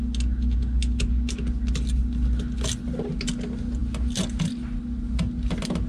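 Phillips screwdriver clicking and scraping on a receptacle's terminal screws as they are snugged down: irregular small clicks, over a steady low hum.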